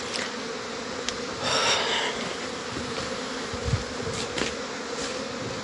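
Honeybees buzzing around an apiary's hives, a steady hum, with a brief rustle about two seconds in.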